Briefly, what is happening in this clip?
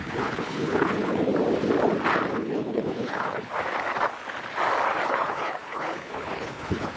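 Wind buffeting the microphone of a downhill skier, with skis scraping and hissing over packed snow.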